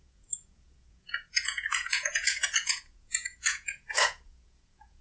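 Computer keyboard typing: a quick run of keystrokes, then a single louder key or mouse click about four seconds in.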